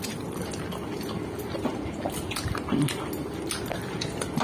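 People eating biryani with their hands: faint mouth smacks and small clicks of fingers working rice on the plates, with a few sharper clicks in the second half, the loudest near the end.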